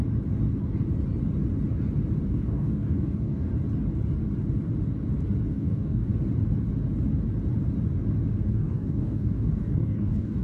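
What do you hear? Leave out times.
Cabin noise of a Boeing 737-800 on its takeoff roll and climb-out: the CFM56-7B engines at takeoff thrust make a loud, steady, deep rumble, heard from inside the cabin over the wing.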